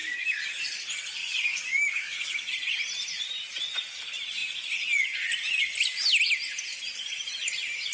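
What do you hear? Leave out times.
Many birds chirping and whistling at once: a steady chorus of short, overlapping calls and quick pitch glides, denser in a few places.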